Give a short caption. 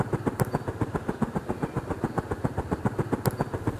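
Recorded electric fan noise played back as a tinnitus-masking sound: a steady whir with a fast, even pulsing from the spinning blades.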